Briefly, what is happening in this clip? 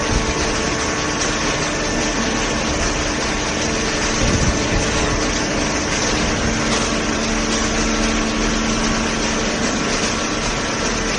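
A horizontal cardboard baler and its feed conveyor running, a steady mechanical hum with a few held tones.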